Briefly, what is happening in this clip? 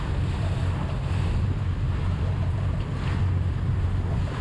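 A yacht under way, its engine droning steadily in a low hum, with wind buffeting the microphone and water rushing past the hull.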